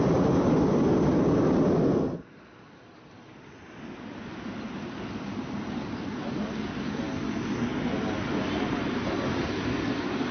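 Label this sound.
balloon burner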